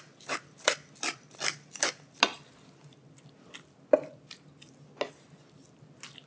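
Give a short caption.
Hand pepper mill grinding black pepper.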